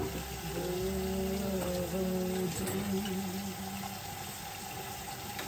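Kitchen tap running steadily into a stainless steel sink, with a dish clattering at the start and again about two and a half seconds in. A low hum that steps in pitch a few times sounds under the running water during the first half.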